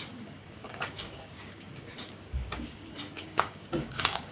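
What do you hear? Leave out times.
A person chewing and biting mouthfuls of rice and side dishes eaten by hand, with many small irregular clicks.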